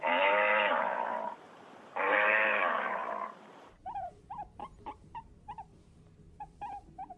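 Animal calls: two long, loud pitched cries about two seconds apart, then a different animal's run of short, high chirps repeated irregularly.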